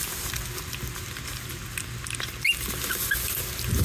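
Pomeranian puppies chewing and crunching dry kibble from a plastic bowl, with small scattered clicks. A few short high squeaks come just past the middle, and a low rumble near the end.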